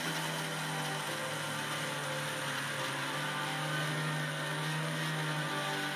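Electric mixer grinder running steadily, its blades grinding roasted nuts, seeds, coconut and sugar into a coarse powder in a clear plastic jar.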